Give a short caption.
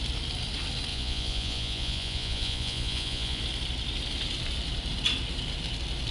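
Sauced chicken drumsticks sizzling on a hot charcoal grill while barbecue sauce is brushed on, a steady hiss over a low rumble.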